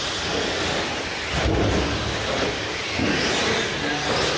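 Radio-controlled short course trucks racing on a track: a steady din of small motors and tyres, with one louder low thump about two seconds in.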